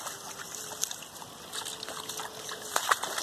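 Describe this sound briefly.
A dog nosing through reeds and duckweed-covered shallow water at a pond's edge.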